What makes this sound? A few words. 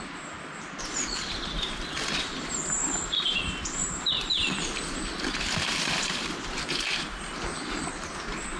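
bird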